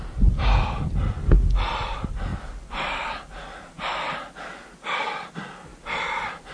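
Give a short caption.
A climber breathing hard and fast at about 6000 m altitude.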